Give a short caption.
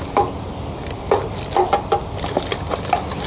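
A metal mess tin and its lid being handled with gloved hands: scattered light metallic clicks, knocks and scrapes.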